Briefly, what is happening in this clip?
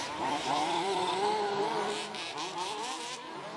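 Several radio-controlled off-road race buggies running together, their small engines revving up and down in overlapping pitches.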